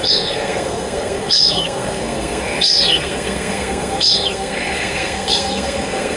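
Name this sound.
bird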